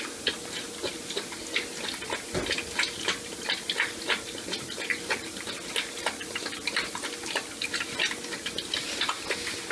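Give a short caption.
A puppy crunching dry kibble from a plastic food bowl.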